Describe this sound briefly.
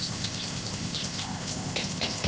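Sliced onions sizzling in oil in a pan, a steady crackle over a low hum.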